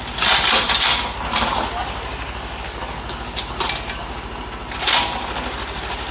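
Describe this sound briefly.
Hitachi mini excavator's diesel engine running steadily, with several sharp knocks and clacks of stones being moved.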